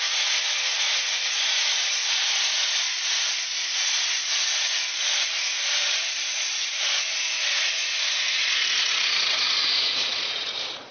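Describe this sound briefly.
Steady hissing, grating noise of a tool at work.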